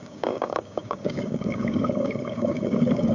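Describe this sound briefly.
Underwater sound of a scuba diver's regulator.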